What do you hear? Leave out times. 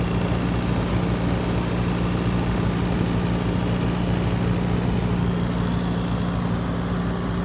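1960 Allis-Chalmers D14's four-cylinder gasoline engine running steadily.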